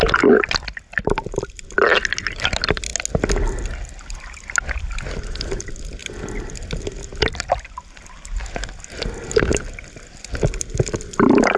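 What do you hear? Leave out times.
Sea water sloshing and gurgling around a camera moving at and just below the surface while swimming, with irregular splashes and knocks and a low rumble.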